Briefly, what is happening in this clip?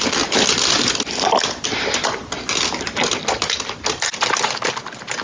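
Squelching, crackling and tearing as a red, sticky food is squeezed and pulled apart by hand.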